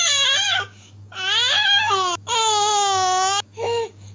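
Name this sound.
baby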